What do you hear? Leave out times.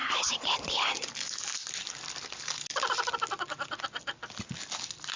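Crunchy puffed snack chips bitten and chewed close to a small handheld microphone, a rapid run of crisp crunches.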